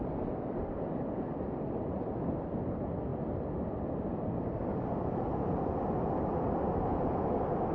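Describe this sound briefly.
Whitewater rapid on the River Usk rushing steadily around a kayak.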